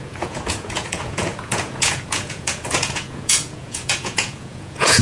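A toy poodle moving in its wire crate: a run of light, irregular clicks and taps, then a louder thump about five seconds in.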